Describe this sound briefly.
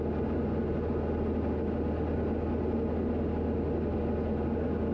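Steady cabin drone of a Diamond DA40 single-engine propeller plane in level cruise: engine, propeller and airflow as an even low rumble that holds constant throughout.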